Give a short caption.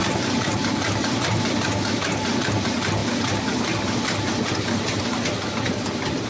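Paper box-making machinery running.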